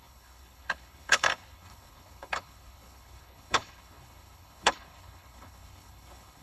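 Sharp wooden knocks and clunks, about six of them spaced irregularly, as a tall timber wall frame is tipped and walked end over end into place.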